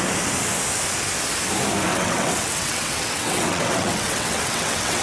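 Pressure washer's jet of water spraying onto a car's alloy wheel and tyre, a steady loud hiss of spray, rinsing off the wheel and tyre cleaner foam after the first cleaning pass.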